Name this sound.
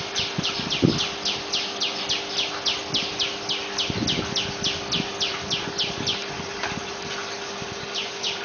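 animal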